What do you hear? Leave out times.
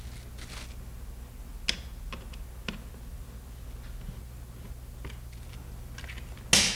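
Light clicks and taps of a small screwdriver and plastic battery retainer clip being fitted and screwed into a Honeywell L5100 alarm panel's plastic case.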